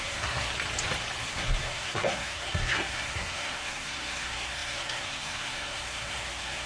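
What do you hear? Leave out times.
Oil sizzling steadily on a griddle as tortilla tacos filled with potato and cheese fry.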